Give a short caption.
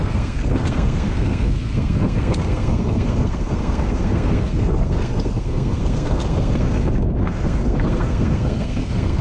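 Wind buffeting the microphone of a mountain bike riding fast down a dirt trail, with the tyres rolling on dirt and frequent brief knocks and rattles from the bike going over bumps.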